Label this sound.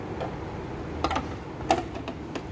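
plastic parts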